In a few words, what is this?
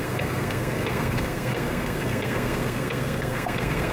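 turn signal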